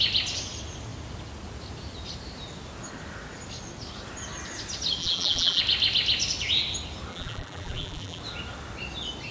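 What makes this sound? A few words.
songbird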